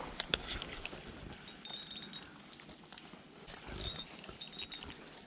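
Insects trilling in a high, steady note that comes and goes, with a few soft clicks and knocks of handling close by.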